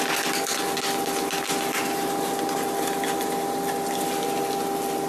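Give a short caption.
Paper towel being handled.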